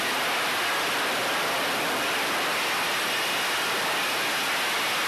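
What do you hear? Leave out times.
F-35B's Pratt & Whitney F135 jet engine and lift fan running loud and steady as the jet hovers and descends for a vertical landing.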